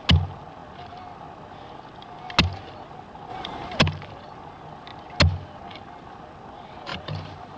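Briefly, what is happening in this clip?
A prospecting pick striking hard, stony ground while digging out a metal-detector target.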